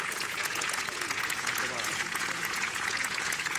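A crowd clapping steadily, with voices talking underneath.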